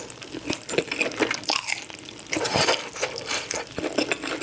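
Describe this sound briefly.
Close-miked eating sounds of a mouthful of cheesy corn: chewing, smacking and sticky mouth clicks in a dense, irregular run.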